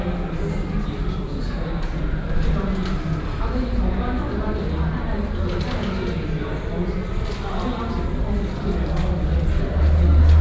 Sound of the Art Forum's activities, Sound indoor restaurant, Binaural recordings, Zoom H4n+ Soundman OKM II